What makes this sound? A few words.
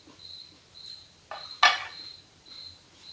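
insect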